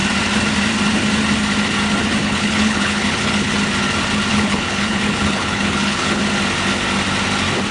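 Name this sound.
motorcycle engine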